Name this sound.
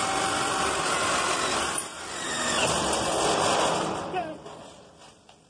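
cordless drill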